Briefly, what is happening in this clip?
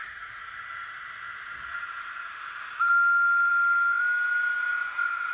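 DCC sound decoders in a pair of Fleischmann N-scale SBB Re 420 and Re 421 electric locomotives, playing their running sound through small speakers as the coupled pair passes.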